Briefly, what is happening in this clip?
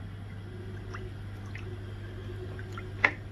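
Liquid being added to an aluminium pot of lamb tripe.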